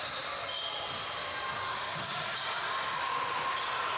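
Sounds of a basketball game in a large gym: the ball bouncing on the hardwood court amid steady echoing noise from players and spectators.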